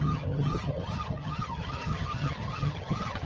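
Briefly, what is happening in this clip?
Electric Jeep 4x4's dual 60 kW drive motors and high-ratio reduction gearing whining in 4L low range while it crawls up steep stone steps.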